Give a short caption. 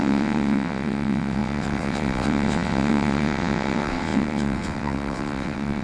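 Semi truck's engine running, heard from inside the cab along with road noise, its pitch rising and falling several times as the truck drives.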